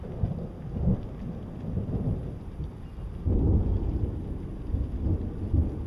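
Strong storm wind gusting against the microphone in low, uneven rumbling buffets, the strongest about three and a half seconds in.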